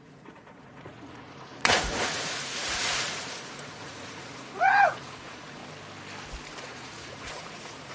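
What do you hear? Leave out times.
A person jumping feet-first into the sea.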